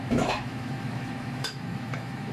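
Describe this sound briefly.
A metal spoon knocking against a large metal cooking pan full of lamb chops and chopped vegetables: a few separate knocks.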